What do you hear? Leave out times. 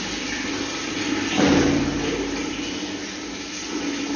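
Water running from a tap and sloshing in a plastic baby bath as a baby macaque moves about in it.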